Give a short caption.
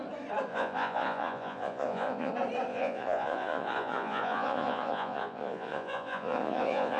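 A group of people laughing together, many voices overlapping: deliberate laughter in a laughter yoga exercise.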